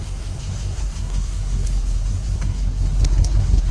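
1976 Chevy Blazer's engine idling rough, its exhaust pulsing unevenly at the tailpipe and growing louder toward the end. A short click about three seconds in.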